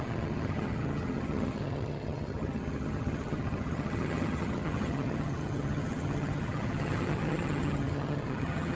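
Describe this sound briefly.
Old crawler bulldozer's engine running steadily under load as the blade pushes snow.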